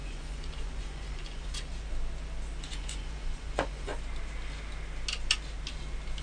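Scattered light clicks and taps of plastic and small metal parts as a part-dismantled femtocell's casing and circuit boards are handled and a screwdriver is picked up, the sharpest a pair of clicks about five and a half seconds in, over a steady low hum.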